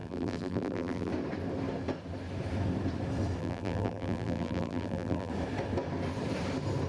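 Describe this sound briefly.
Passenger train running along the track at speed, heard from inside the rear carriage: steady loud rolling noise with a constant hum and clicks over the rail joints.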